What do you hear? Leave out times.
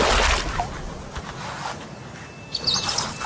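Water splashing and sloshing in a small plastic paddling pool as a honey badger moves about in it.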